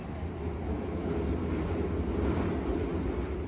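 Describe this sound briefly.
Yokohama Municipal Subway 4000-series train running through a tunnel, heard from inside the car.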